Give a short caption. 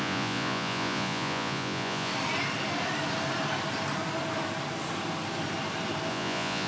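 Airbus A320's CFM56 jet engines running at taxi idle: a steady rushing noise with a constant whine held through it.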